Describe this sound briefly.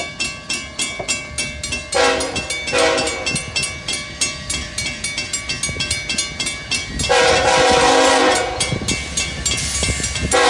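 Railroad crossing bell ringing fast and steadily while an approaching BNSF freight train's diesel locomotive sounds its horn for the crossing: several blasts.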